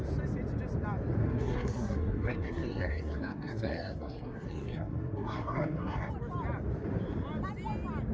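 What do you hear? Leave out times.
An R1 subway car built in 1932 runs through a tunnel with a loud, steady low rumble of wheels on rail and traction motors. Voices chatter and call out over it throughout.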